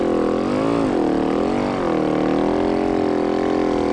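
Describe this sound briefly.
Snow bike's dirt-bike engine running under load while riding through snow.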